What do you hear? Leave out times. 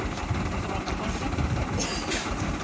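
A hoe scraping and knocking through heaped sand and soil at a dump truck's tailgate, a dozen sharp strokes.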